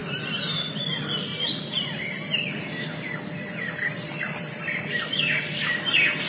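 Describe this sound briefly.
Birds chirping and calling in the trees, many short falling notes in clusters that come and go, over a steady high-pitched insect drone.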